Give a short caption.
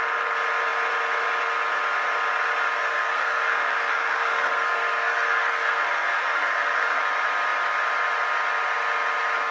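Warco Major GH geared-head mill-drill running its spindle at a steady speed: an even motor and gear whine with many tones.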